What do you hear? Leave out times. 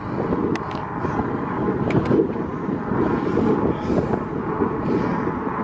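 Wind buffeting the camera microphone during an electric-bike ride, a loud, gusting low rumble throughout.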